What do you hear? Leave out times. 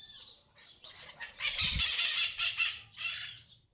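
Small birds chirping repeatedly with short arched calls.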